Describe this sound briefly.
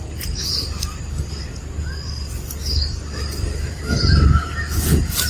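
Forest ambience: birds chirping on and off over a steady high insect drone, with a few sharp clicks.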